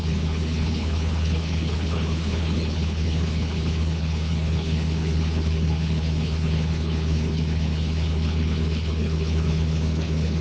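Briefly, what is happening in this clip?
Single-engine Cessna's piston engine and propeller running steadily in cruise, heard inside the cabin as a constant low drone.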